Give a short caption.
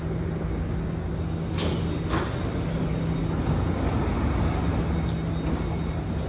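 Alstom R151 metro train at a station platform, giving off a steady low electrical hum over a general rumble.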